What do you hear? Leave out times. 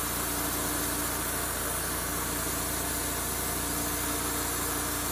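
Wood-Mizer LT35HD portable band sawmill running steadily, its engine driving the band blade through a pine cant.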